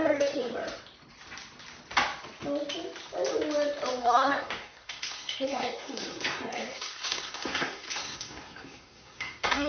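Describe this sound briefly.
Children's voices talking and murmuring at intervals, among short scratches and taps of felt-tip markers on paper and the table.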